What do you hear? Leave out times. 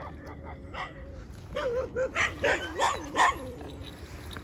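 Feral dogs barking: a quick run of about six barks.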